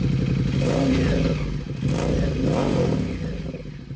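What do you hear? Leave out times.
Ducati XDiavel S's 1262 cc L-twin idling steadily through an Arrow aftermarket exhaust.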